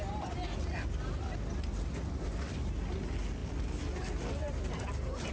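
A boat's engine running at idle, a loud, steady low drone, with people talking faintly.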